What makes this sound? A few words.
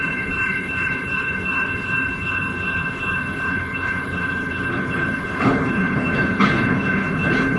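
train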